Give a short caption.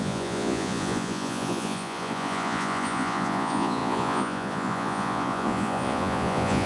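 KiwiRail DFT-class diesel-electric locomotive rolling slowly past at close range, its engine running steadily throughout.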